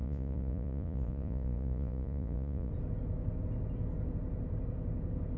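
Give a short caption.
Inside a coach bus.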